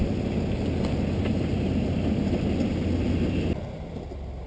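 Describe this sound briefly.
Wind buffeting and road rumble on a camera mounted outside a moving car.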